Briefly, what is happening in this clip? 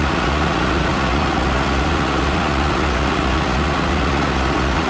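Small Harbor Freight gas engine running steadily to drive a homemade shaking topsoil screener, mixed with the running engine of a compact tractor whose front loader is dumping dirt onto the screen. A steady, unbroken engine sound with a low pulsing underneath.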